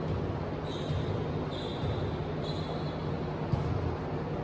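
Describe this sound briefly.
Athletic shoes squeaking on a hardwood gym floor during a volleyball game: several short, high squeaks over the steady hum of a large hall.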